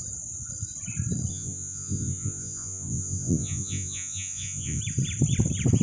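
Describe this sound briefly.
Indian peafowl calling.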